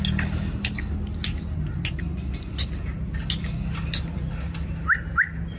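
Rose-ringed parakeet giving two short, sharp rising whistles about a quarter second apart near the end, over scattered light ticks and a steady low hum.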